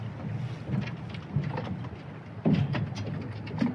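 Footsteps and knocks on an aluminum boat hull, a hollow metal deck, over a steady rushing background noise, with a few louder thuds in the second half.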